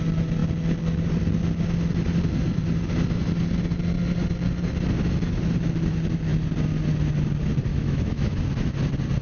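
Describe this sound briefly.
Suzuki GSX-S1000's inline-four engine running at cruising speed with a deep note, under steady wind rush.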